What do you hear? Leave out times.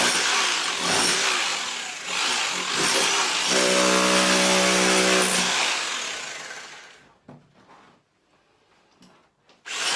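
Handheld electric power tool working in stop-start bursts against the foot of a brick wall, hacking off the old plaster.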